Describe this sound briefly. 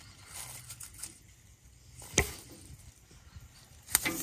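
Scattered light clicks and knocks, about six in all, as a gloved hand works the greased fuel-pump pushrod into its bore on a small-block Chevy engine.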